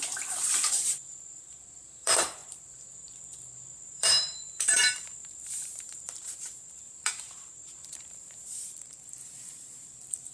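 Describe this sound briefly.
Knife chopping turtle meat on a cutting board: a few sharp, spaced-out chops.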